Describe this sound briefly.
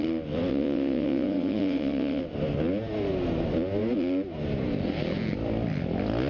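KTM MX2 motocross bike's engine heard from the rider's helmet, revving hard up and down again and again as it accelerates, shifts gear and backs off into corners. A rushing noise runs underneath the engine.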